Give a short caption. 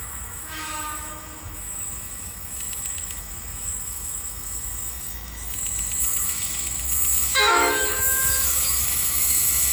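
Four 81 class diesel-electric locomotives pulling a freight train away from a standing start: a low engine rumble that grows louder as they come closer.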